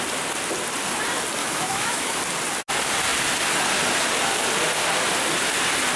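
Heavy tropical downpour: a dense, steady hiss of rain pouring down. It drops out for an instant about two and a half seconds in and comes back slightly louder.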